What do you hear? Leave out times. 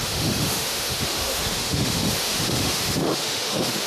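Wind buffeting the microphone in uneven low rumbles, over a steady hiss of wind through grass.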